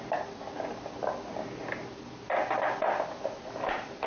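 Handling clicks and knocks as a UTG Model 15 tactical foregrip is worked onto the rail of an airsoft M4 replica: a few light taps, then a quick run of sharper clicks about two and a half seconds in, and another pair near the end.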